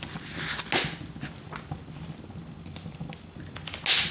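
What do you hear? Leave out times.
Logs burning in a fireplace, crackling with irregular sharp pops.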